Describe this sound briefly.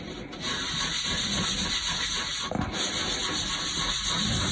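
A red plastic pinball playfield insert rubbed back and forth by hand on a sheet of dry sandpaper, in quick even strokes, sanding its face flat and taking off the old residue. The sanding comes in three bouts with short pauses between.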